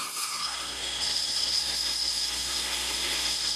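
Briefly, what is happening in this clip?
Small clicks and knocks as a metal part is set into a four-jaw lathe chuck.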